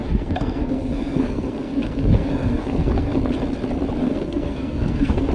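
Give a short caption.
Giant Trance Advanced mountain bike rolling fast down a dirt trail: tyre noise on the ground, with frequent knocks and rattles from the bike over bumps and a steady hum underneath.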